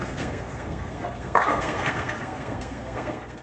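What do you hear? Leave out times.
Bowling alley sound at a tournament: a steady rumble of balls rolling on the lanes, with sharp thuds of balls landing on the lanes and the clatter of pins crashing.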